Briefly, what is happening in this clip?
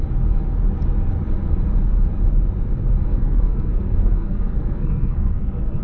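Steady low rumble of a car driving on a winding road, engine and tyre noise heard from inside the cabin.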